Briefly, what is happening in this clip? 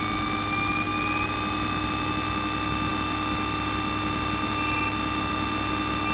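Piper Cherokee's piston engine running, heard from inside the cabin.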